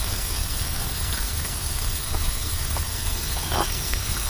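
Steady low wind rumble on the microphone, with a few faint ticks from a baitcasting reel being cranked to retrieve a topwater lure.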